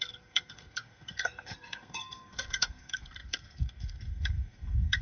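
Metal forks clinking and scraping against decorated bowls during eating: a quick, irregular run of light clinks, some ringing briefly. A low rumble rises toward the end.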